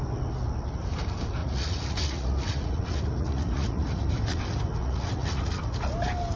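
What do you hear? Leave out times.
Two dogs scuffling and play-wrestling on grass, with faint rustling and ticks as they move, over a steady low wind rumble on the microphone.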